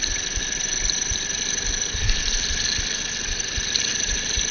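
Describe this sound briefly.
Wind buffeting the microphone in gusts, with a few louder thumps, over a faint steady high whine.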